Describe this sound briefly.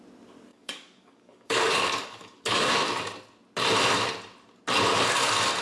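Countertop glass-jar blender on its ice-crush setting, pulsing.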